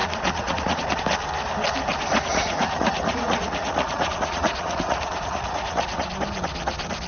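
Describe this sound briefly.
Rubbing and scratching handling noise from fingers moving over the tablet's touchscreen, picked up by the device's own microphone.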